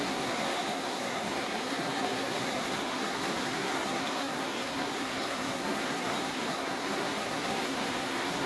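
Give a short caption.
Helicopter in flight heard from inside the cabin: steady engine and rotor noise, an even rush with a faint steady whine over it.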